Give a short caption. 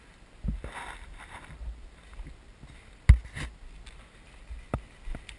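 Rustling and scuffing of a paintball player shifting position on dry forest litter, with several sharp knocks.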